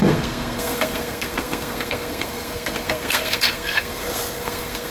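A soft thump, then scattered light clicks and taps of metal tools being handled at a stopped milling machine, over a faint steady hum.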